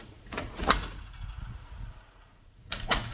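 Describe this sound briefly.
Louvered bifold closet doors being pulled open.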